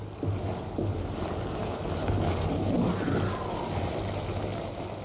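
Cream sauce with chicken pieces simmering and sizzling in a non-stick pan while it is stirred with a wooden spatula, over a steady low hum.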